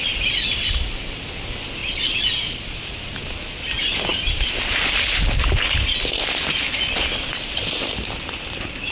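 Outdoor ambience under a fruiting jambolan tree: leaves rustling and handling clicks as the phone is moved through the branches, with faint high bird chirps and some wind rumble on the microphone.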